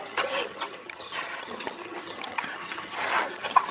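Birds calling, with a short cooing call about half a second in, scattered light clicks, and one brief sharp chirp near the end.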